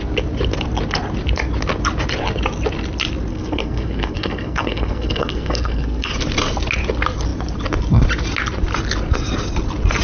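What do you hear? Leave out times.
A person chewing and biting food close to the microphone.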